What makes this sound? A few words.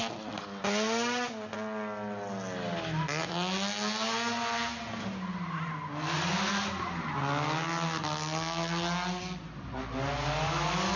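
drift car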